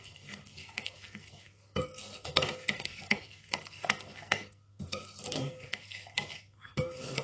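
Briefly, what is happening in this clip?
A metal spoon stirs a thin liquid marinade in a glass bowl, with quick repeated clinks and scrapes of the spoon against the glass.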